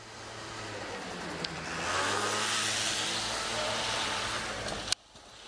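A motor vehicle passing along the street, its engine hum and tyre noise swelling to a peak midway and then cutting off abruptly shortly before the end.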